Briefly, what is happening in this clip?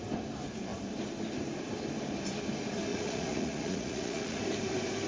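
Stockholm Metro C14 subway car running, heard from inside the passenger cabin: a steady rumble of wheels on the rails with a faint hum over it.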